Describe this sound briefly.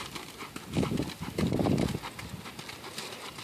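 Hoofbeats of a Quarter Horse gelding moving in deep arena sand under saddle, dull and muffled.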